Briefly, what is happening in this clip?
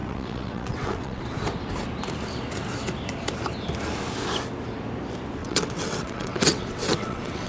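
A knife slitting the packing tape on a cardboard box: scraping and rustling of blade, tape and cardboard.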